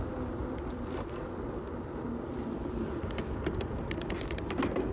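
Loaded touring bicycle rolling along an asphalt road: a steady low rush of tyres and wind, with a run of light clicks and rattles about three and a half to four and a half seconds in.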